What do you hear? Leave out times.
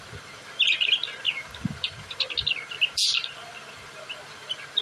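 A flock of caged budgerigars chattering: a constant stream of quick, high chirps and warbles, broken by about ten louder, sharper calls spread through.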